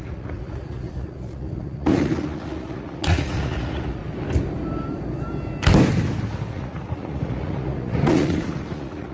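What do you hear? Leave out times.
Aerial firework shells bursting overhead.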